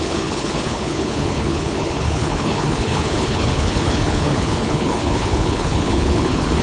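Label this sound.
vacuum cleaner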